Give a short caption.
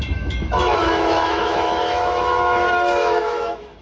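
Trinity Railway Express commuter train sounding its horn for a grade crossing: two long blasts, a short one and a long one.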